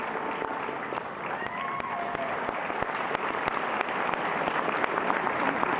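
Audience applause: many people clapping steadily, with voices mixed in.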